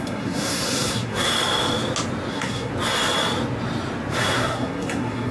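Ramen noodles being slurped in four airy pulls of about half a second each. A sharp click at the start and a couple of small clicks fall between them.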